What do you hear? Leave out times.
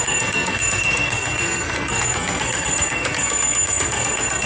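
Small electric motor of an HO-scale operating freight-station accessory running, with a fast even ticking and a steady high whine.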